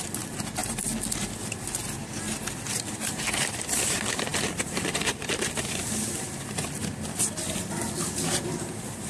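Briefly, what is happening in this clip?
Hands handling a cardboard colour-pencil box and wooden colour pencils: scattered rustling of card and packaging with light clicks and taps of pencils knocking together.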